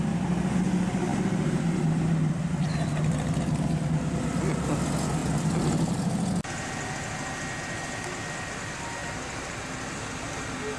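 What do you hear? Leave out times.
Hot rod engine running while under way, heard from on board.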